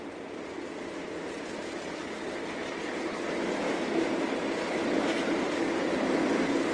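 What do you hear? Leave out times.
Freight train passing close by behind an Alco diesel locomotive.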